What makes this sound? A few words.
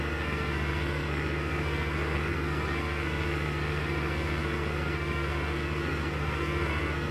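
fire engine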